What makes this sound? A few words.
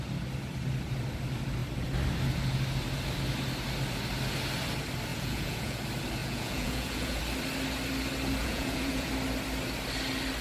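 truck engine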